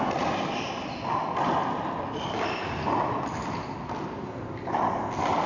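Racquetball rally: several hard hits of the ball off racquets and the court walls, about one every second or two, each ringing out in the enclosed court.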